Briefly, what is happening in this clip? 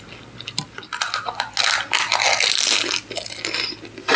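Close-miked chewing and crunching of pani puri (golgappa), the crisp hollow puri shells cracking between the teeth in irregular bites.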